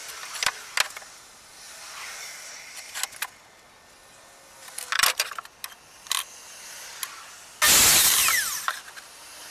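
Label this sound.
mitre saw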